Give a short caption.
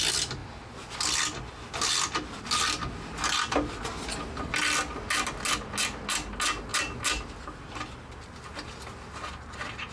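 Hand-tool work on a car's rear suspension.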